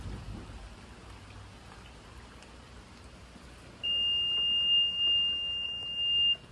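Low rumble of the Yanmar marine diesel dying away as the engine stops, then the engine panel's alarm buzzer sounding one loud, steady high beep for about two and a half seconds before cutting off. A short click follows near the end.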